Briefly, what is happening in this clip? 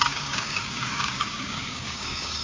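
Battery-powered Plarail toy train running on plastic track: a small geared motor whirring, with many light clicks of the wheels and cars over the track joints.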